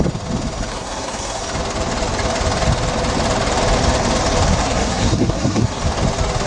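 Clark forklift's engine running steadily, with a constant hum held under it.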